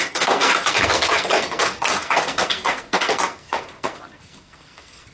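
Hand clapping: brief applause of a few people, a dense run of sharp claps for about four seconds that dies away.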